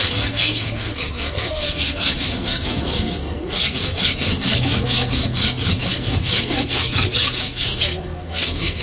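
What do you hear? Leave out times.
Parang blade stroked briskly back and forth on a coarse river-stone whetstone.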